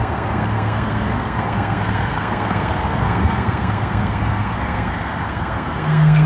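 Outdoor traffic noise with a steady low engine hum, and a short knock about a third of half a second in. A louder sound swells up near the end.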